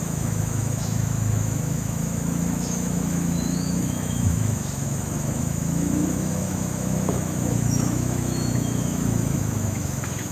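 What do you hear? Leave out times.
Low, steady hum of a boat engine running, under a constant high drone of insects.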